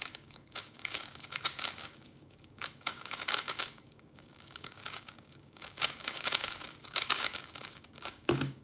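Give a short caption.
A plastic GAN 3x3 speedcube being turned fast during a timed solve: bursts of rapid clicking layer turns separated by short pauses.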